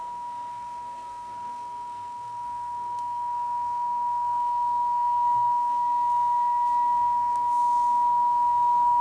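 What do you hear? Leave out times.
A steady pure sine-wave test tone from the amplifier bench test, holding one pitch while it is turned up and grows steadily louder, with the level being raised toward the point where the amplifier clips.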